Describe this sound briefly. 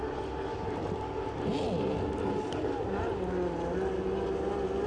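Several motor engines running at once, their pitches slowly drifting up and down.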